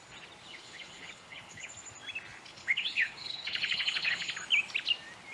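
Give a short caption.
Birds singing: scattered chirps and whistles.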